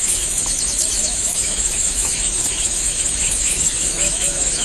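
Steady high-pitched drone of insects, with short bird chirps now and then.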